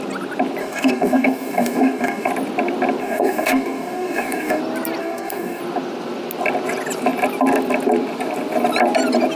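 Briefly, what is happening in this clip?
Footsteps, bumps and knocks on a small flat-decked fishing boat as people climb aboard and move gear on the deck.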